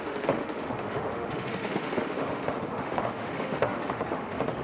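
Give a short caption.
Paintball markers firing, many sharp pops in quick succession, over people's voices.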